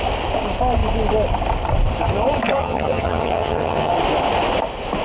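Water rushing and splashing along the hull of a sailboat moving under sail, a steady wash without a beat.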